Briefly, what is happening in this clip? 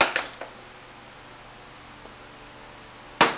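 Hand tools and small hard parts clinking and knocking as they are handled on a workbench.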